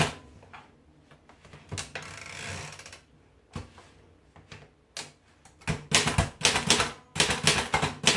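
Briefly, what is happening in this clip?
Erika Model S portable manual typewriter being typed on.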